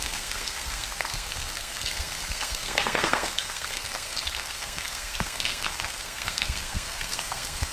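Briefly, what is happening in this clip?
Chopped bacon frying in a pan as it renders its fat.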